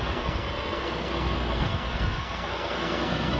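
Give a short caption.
John Deere 6930 tractor's six-cylinder diesel engine working under load as it pulls a reversible plough through the soil.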